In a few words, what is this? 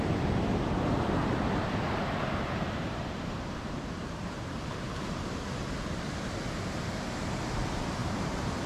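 ocean surf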